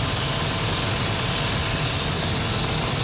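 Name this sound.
siren, helicopter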